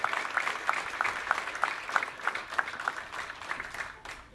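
Audience applauding, the clapping thinning out to a few last claps near the end.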